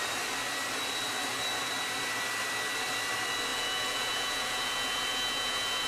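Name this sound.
heat gun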